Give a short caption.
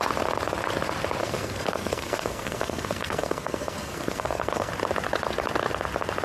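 Ice skate blades gliding and scraping over clear natural harbor ice, with a fast, irregular crackle of small clicks over a steady hiss.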